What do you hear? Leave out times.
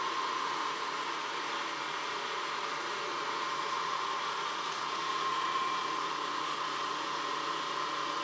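SwitchBot K10+ Pro mini robot vacuum running: a steady motor hum with a constant high whine.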